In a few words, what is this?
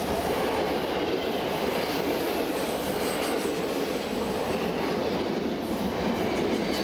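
train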